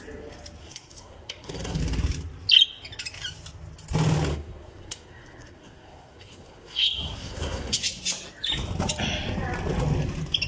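Budgerigars fluttering and flapping their wings inside an aviary cage in several short rushes, with brief high chirps in between.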